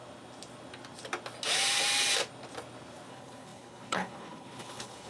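Cordless drill/driver, set to its lowest torque setting, running briefly about one and a half seconds in with a steady whine as it drives a small screw into the computer's plastic case. A sharp knock about three and a half seconds in and a few light clicks come from handling the tool and the case.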